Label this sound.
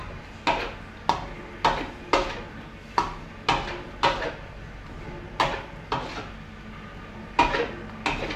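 wok stirring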